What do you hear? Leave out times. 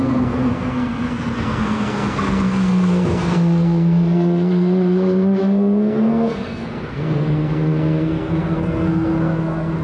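A drift car's engine revving up and down hard through slides.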